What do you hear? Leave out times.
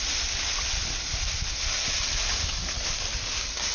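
A pregnant sow gathering leafy branches for her nest: the leaves rustle as she mouths and drags them, with pig grunting and a few sharp cracks. Nest-building like this is the sign she is within hours of farrowing.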